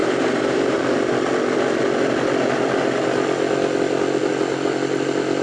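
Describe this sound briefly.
One-handed cordless reciprocating saws, a brushless Bauer and a Ryobi, running at full speed and sawing down through a wooden board under a 7.5 lb hanging weight.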